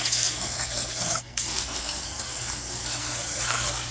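Water jet from a garden hose's pistol-grip spray nozzle hitting a riding lawn mower's tyre and deck, a steady hiss that cuts out briefly about one and a half seconds in.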